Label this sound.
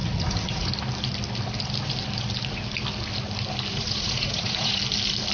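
frying food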